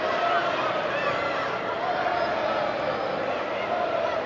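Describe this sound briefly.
Football pitch ambience in a sparsely filled stadium: a low background murmur with a few faint shouts from the pitch.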